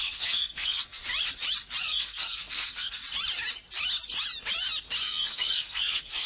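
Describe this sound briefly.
Bird-lure recording (suara pikat): a dense, unbroken mass of high, rapid bird chirps and squeaky calls, many overlapping, played to draw wild birds in to a trap.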